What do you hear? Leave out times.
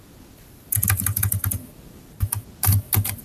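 Typing on a computer keyboard.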